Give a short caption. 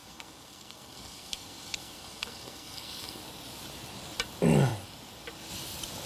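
Ribeye beef sizzling as it cooks, a steady hiss that slowly grows louder with scattered small pops.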